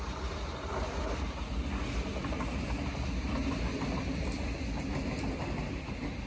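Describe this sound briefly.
Renfe Cercanías electric commuter train passing close by, its wheels clattering over the rails.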